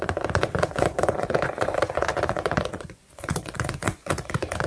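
Fingertips tapping and scratching fast on a tufted rug and fabric: a dense run of quick taps, with a brief pause a little past halfway.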